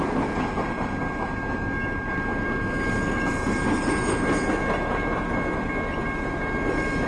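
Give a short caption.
Freight train's well cars and gondolas rolling past, a steady rumble with clacking of wheels over the rail joints. Steady high tones sound through it the whole time.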